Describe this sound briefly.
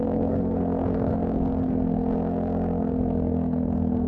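Engine of the camera-carrying trail vehicle running loud and steady at cruising speed.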